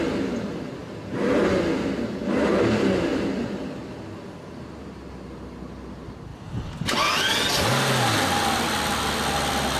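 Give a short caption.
Mercedes-Benz S65 AMG's twin-turbo V12 being revved and started.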